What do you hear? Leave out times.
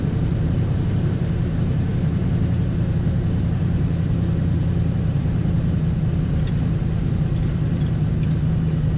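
Race pickup's engine running steadily at low revs, a deep, even drone heard from inside the roll-caged cab.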